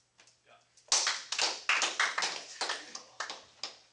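A small group applauding in a small room, starting abruptly about a second in and thinning out toward the end.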